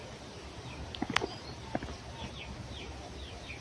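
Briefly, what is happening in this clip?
A fox handling an ice cream cone in an enamel bowl and on the straw-covered ground.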